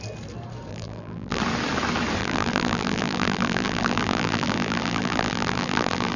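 Steady rain falling, cutting in suddenly about a second in.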